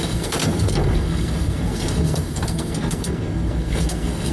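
Lift car travelling: a steady low hum with a few light clicks.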